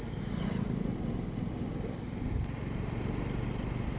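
Motorcycle engine running steadily while riding at cruising speed, with low wind and road rumble on the microphone.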